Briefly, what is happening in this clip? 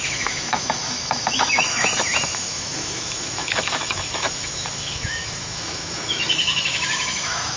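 A steady high insect drone.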